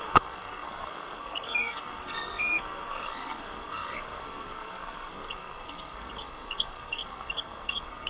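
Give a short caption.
Bald eagles calling: short, high, thin chirping calls in quick runs and pairs, the agitated calling of adults upset by another bird soaring near their nest.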